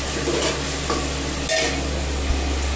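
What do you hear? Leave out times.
Sliced onions and bay leaves frying in oil in an open pressure cooker, sizzling steadily while a metal ladle stirs and scrapes against the pot.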